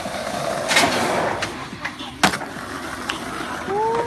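Skateboard wheels rolling on asphalt, with two sharp clacks of the board hitting the ground, about a second in and again about a second and a half later.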